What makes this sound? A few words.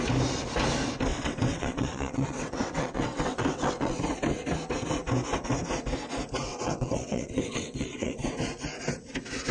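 grill brush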